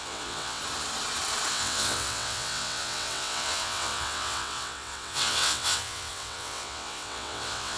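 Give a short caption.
HO-scale model locomotive running laps on its track, its small electric motor and wheels making a steady whir.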